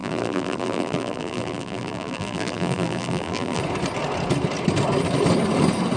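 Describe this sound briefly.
A scratch-built 3½-inch-gauge live steam model locomotive of Martin Evans's 'William' design running along the track, with a steady mechanical rattle.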